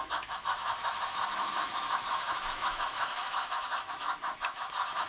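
Bachmann HO scale model steam locomotives running around the track: a steady hum from the running trains with a quick, even ticking over it.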